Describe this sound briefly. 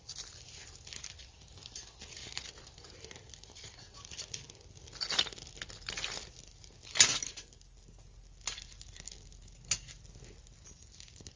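Split kindling burning in a small folding steel hobo stove, crackling with irregular sharp snaps and a few louder cracks.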